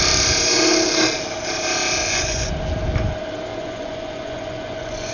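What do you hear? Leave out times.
Wood lathe spinning a small wooden workpiece while a turning tool cuts it, a steady hiss of shavings over a constant hum.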